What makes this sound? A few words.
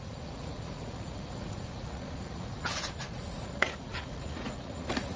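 spray can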